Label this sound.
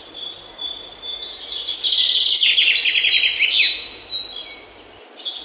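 bird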